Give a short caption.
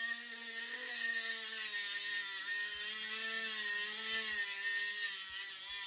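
Dnipro-M MG-12 12 V cordless rotary tool spinning a thin abrasive cut-off disc and grinding through a self-tapping screw.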